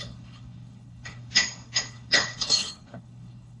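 A run of sharp clinks of glass and metal, about eight in all and closest together between one and three seconds in, several ringing briefly: a glass mason jar and a metal spoon knocking against a stainless steel pan as mushrooms are put into the jar.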